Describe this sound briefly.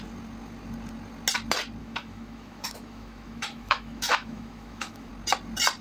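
A slotted metal spoon scraping and knocking against a pan as rice and sautéed shrimp are stirred together. The clinks and scrapes come irregularly, over a steady low hum.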